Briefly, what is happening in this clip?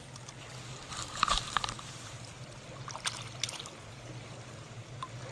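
Steady rush of stream water with wind rumbling on the microphone, broken by a few short louder noises and sharp clicks.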